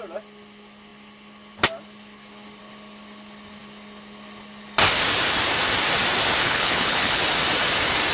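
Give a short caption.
Large Tesla coil firing.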